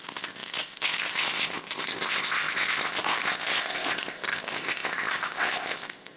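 Plastic wrapper of an individually wrapped Sara Lee snack cake crinkling as it is handled and opened, an irregular run of crackles that dies down near the end.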